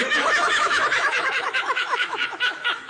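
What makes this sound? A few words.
laughter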